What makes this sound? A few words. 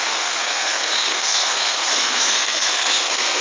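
stream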